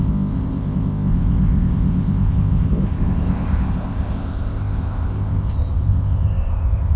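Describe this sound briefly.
Vehicle engine idling steadily with a low rumble.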